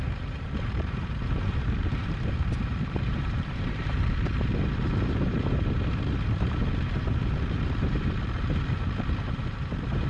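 70 hp Mercury outboard running steadily as the boat moves across the lake, mixed with wind and water noise; the sound cuts off suddenly about a second before the end.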